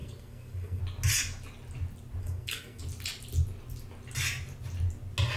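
Close-miked mouth sounds of eating spaghetti: wet chewing with about five short slurps and smacks.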